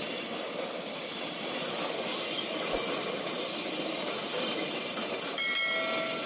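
Passenger train coaches rolling slowly past on a loop line: a steady rumble and rattle of wheels on rail. There is a single sharp knock about two and a half seconds in and a short high-pitched squeal about five and a half seconds in.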